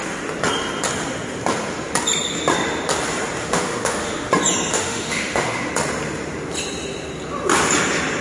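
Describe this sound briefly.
Badminton racket hitting shuttlecocks in a fast feeding drill.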